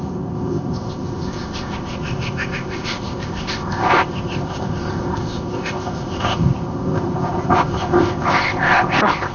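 Kitchen knife sawing through a raw ribeye steak on a plastic cutting board in many quick scraping strokes, with a sharp knock on the board near the end.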